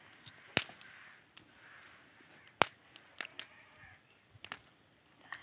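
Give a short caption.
Dry twigs snapping and crackling on a small open stick fire being fed by hand.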